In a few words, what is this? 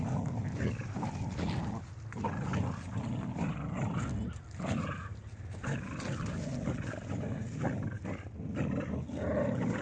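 dog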